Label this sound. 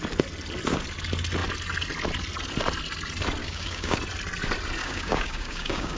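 footsteps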